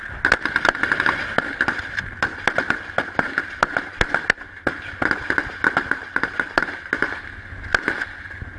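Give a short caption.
Sustained small-arms gunfire: many sharp shots, irregular and at times in quick strings.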